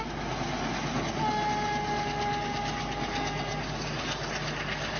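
A pair of ALCO diesel locomotives passing under power with a steady engine chug. The locomotive horn sounds: one blast cuts off just after the start, and a second long blast from about one and a half seconds in lasts over two seconds, its pitch falling slightly.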